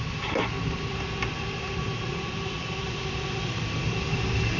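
Steady rush of airflow over a LAK17B glider's canopy and fuselage, heard from inside the cockpit during a fast glide, with faint steady tones over it and a brief sound about half a second in.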